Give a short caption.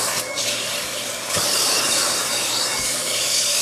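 Upholstery cleaning machine's suction hose wand worked over a fabric sofa cushion: a steady motor tone under a hiss that swells and drops with each pass of the wand.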